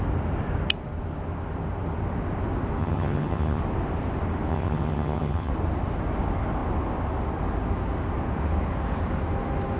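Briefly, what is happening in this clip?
Steady low rumble of distant road traffic.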